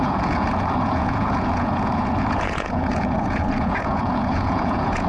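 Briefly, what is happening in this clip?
Steady wind rush over the microphone of a camera carried by a running runner.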